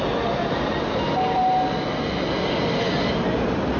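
Toyama Chihō Railway 9000-series low-floor tram (car 9002) running slowly past at close range as it pulls into the stop, with wheel and running-gear noise and a faint motor whine. A short high beep sounds about one and a half seconds in and again at the end.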